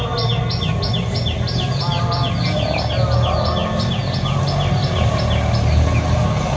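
A bird chirping over and over, a quick series of short downward notes at about three a second, over a steady low rumble.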